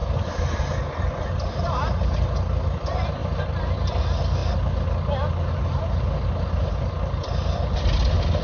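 Diesel engine of a Kubota DC70 combine harvester running steadily in a low rumble, a little louder near the end, with faint voices over it.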